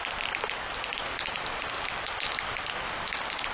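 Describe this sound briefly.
Rain falling: a steady patter with many irregular sharp ticks of drops striking close to the microphone.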